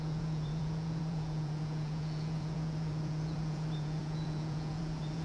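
Steady low electrical hum from a stationary electric commuter train idling at the platform, with faint short high chirps now and then.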